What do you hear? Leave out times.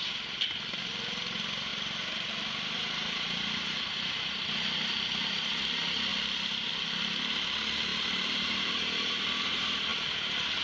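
Go-kart engine running steadily at racing speed, picked up by a camera mounted on the kart.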